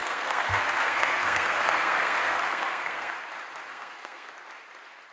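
Audience applauding in a large hall, a dense steady clapping that dies away over the last couple of seconds.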